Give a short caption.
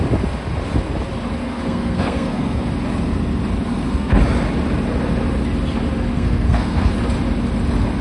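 Tracked demolition excavator working on a concrete building.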